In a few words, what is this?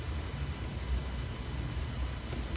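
room tone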